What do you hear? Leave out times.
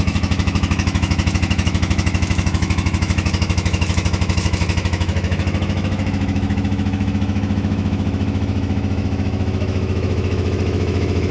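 An engine running steadily.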